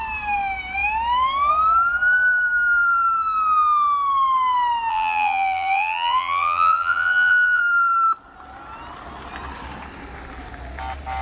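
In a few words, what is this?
siren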